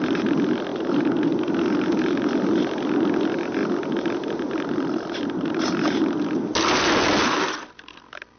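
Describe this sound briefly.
Airflow rushing over the onboard microphone of an FPV model airplane gliding with its motor off.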